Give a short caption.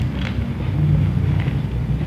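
Dry yellow soil powder and gym chalk crumbling and crunching softly as bare hands squeeze and drop handfuls, in a few separate surges.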